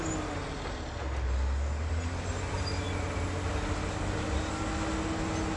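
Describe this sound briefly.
Caterpillar D7G bulldozer's diesel engine running under load, its pitch sagging and recovering as the load comes and goes.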